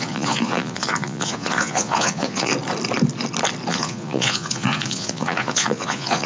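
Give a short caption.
Close-miked wet chewing and lip-smacking of fried chicken coated in cheese sauce: a steady run of sticky, squishy mouth clicks and crackles.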